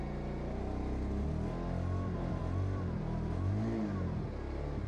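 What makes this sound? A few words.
motorcycle exhaust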